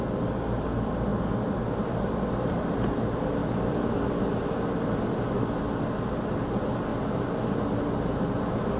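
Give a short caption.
Inside a car moving through a tunnel car wash: a low rumble with a few knocks.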